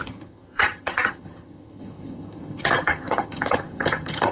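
Paper wrapper of a butter stick crinkling as it is peeled off by hand, a run of short crackles, with a sharp knock at the start and a few more clicks about a second in.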